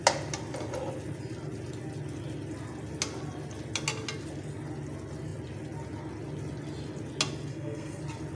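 A metal utensil clinking sharply against a kadhai about five times while chicken leg pieces are turned over, over a steady low background noise.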